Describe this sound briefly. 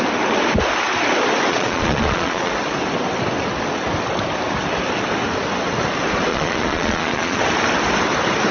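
Shallow creek running over rocks, a steady rush of water, with occasional short knocks.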